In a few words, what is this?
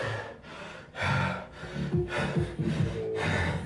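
breathing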